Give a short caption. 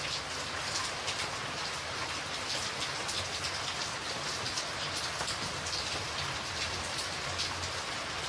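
Steady water noise: a dense, fine pattering and splashing, with a few sharper drips standing out above it.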